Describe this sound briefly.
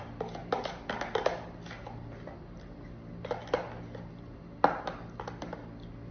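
A metal spoon scraping and tapping inside a plastic tub as thick bacaba pulp is scooped out, in several bursts of quick clicks and scrapes with pauses between.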